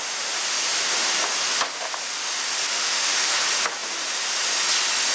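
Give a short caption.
Sawmill machinery running in a loud, steady din, with chain conveyors and rollers moving logs and cants.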